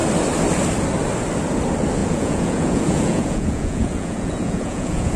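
Sea surf washing and breaking against shoreline rocks: a steady rush of waves and foam that swells briefly near the start and eases a little toward the end.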